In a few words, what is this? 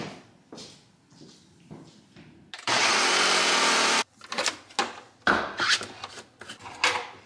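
blender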